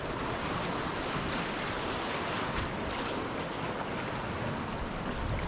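Rushing whitewater of a class II river around a kayak, with the splash of kayak paddle strokes and wind noise on the action camera's microphone.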